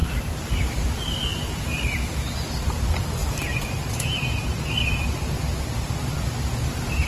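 Wild birds chirping around a backyard bird feeder: short high chirps, some slurring downward, in scattered groups over a steady low rumble.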